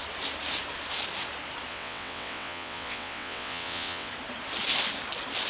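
Footsteps crunching through dry fallen leaves, a few scattered steps at first and louder ones near the end, over a steady background hiss. A single sharp tick about two and a half seconds in.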